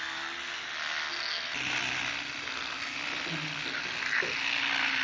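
Electric toothbrush running with a steady hum while a boy's teeth are brushed, with the brush hissing against the teeth.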